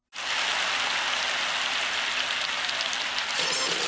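A steady rushing noise cuts in suddenly after a brief moment of dead silence and runs on evenly, with no tone or rhythm in it.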